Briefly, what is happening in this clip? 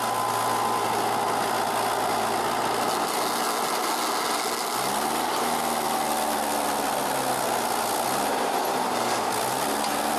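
Mahindra tractor's diesel engine labouring as it strains to pull a loaded trolley stuck in mud, its pitch rising and falling as it is revved up and eased off several times.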